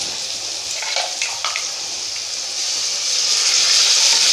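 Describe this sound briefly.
Masala tadka sizzling in a hot aluminium kadhai.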